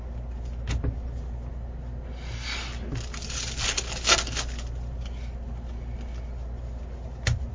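Trading cards and pack wrappers being handled: a short rustle about two seconds in and a few light clicks, over a steady low hum.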